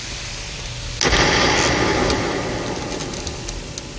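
A single sharp slam against a grand piano about a second in, followed by a ringing wash from the piano that fades over about two seconds.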